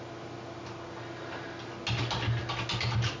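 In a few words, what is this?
keyboard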